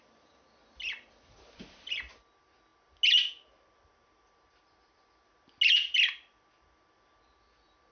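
Caged budgerigars giving about six short, sharp calls a second or so apart. The loudest comes a little after three seconds in, and a quick pair near six seconds.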